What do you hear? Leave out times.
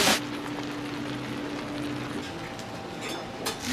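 Food frying and sizzling on a steel teppan griddle, with a few sharp ticks of metal on metal.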